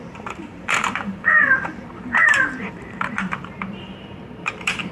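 Metal geometry instruments clicking and clinking against a tin geometry box as they are picked up and handled, in a string of sharp clicks. Two short high sounds falling in pitch are heard about one and a half and two and a half seconds in.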